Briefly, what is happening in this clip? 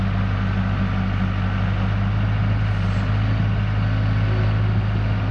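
Diesel engine of a 2002 Case 40XT skid steer, a Case 4-390 3.9 L four-cylinder, running steadily.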